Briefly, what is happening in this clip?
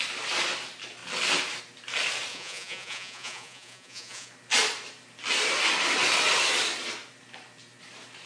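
Rustling and handling noises in short bursts.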